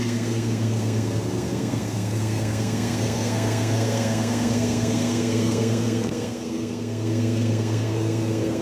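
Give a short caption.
Kubota ZG222 zero-turn mower and its towed Cyclone Rake leaf vacuum running steadily while collecting leaves: a continuous engine hum with a higher blower hiss, swelling and dipping a little as the machine moves and turns.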